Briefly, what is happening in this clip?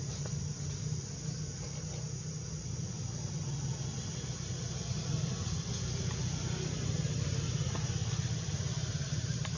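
A steady low motor drone with an even hiss above it, with a few faint ticks.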